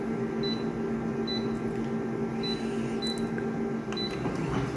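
Photocopier control panel giving short high key beeps, about five of them, as touchscreen options are tapped over the machine's steady hum. Near the end comes a sharp knock as Start is pressed and the copier starts its scan.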